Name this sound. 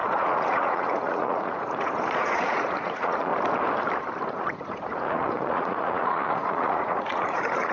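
water splashing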